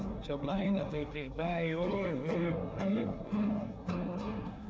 Brussels, Place de Moscou, Real Democracy Now Camp, a singer.